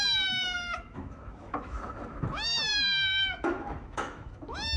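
A kitten meowing: three long, high-pitched meows about two seconds apart, each rising quickly at the start and then sliding slightly down.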